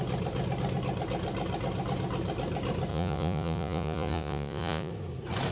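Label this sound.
car engine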